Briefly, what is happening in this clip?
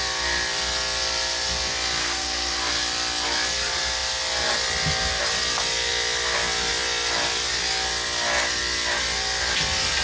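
Electric dog grooming clippers fitted with a #7 blade running steadily through the coat, a constant hum.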